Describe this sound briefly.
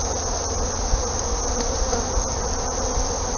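Honeybees buzzing faintly and steadily around a hive opened in winter for a varroa drip treatment.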